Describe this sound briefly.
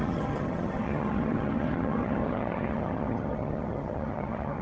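Jet roar from the twin Rolls-Royce Trent 1000 turbofans of a Boeing 787 Dreamliner climbing away after takeoff, fading steadily as it recedes. The higher part of the roar dies away first, leaving a low rumble.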